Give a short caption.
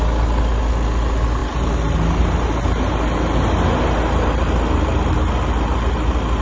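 Steady low rumble of a vehicle engine running.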